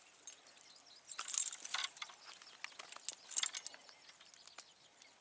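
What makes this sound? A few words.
handling noise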